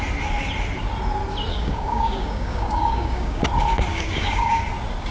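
Birds chirping, short calls repeating every second or so over a low outdoor rumble, with two sharp clicks a little after three seconds in.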